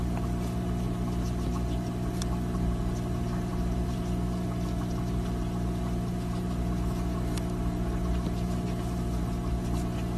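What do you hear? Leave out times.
A hamster nibbling and chewing a treat: small, quick crunching clicks scattered throughout, over a steady low hum.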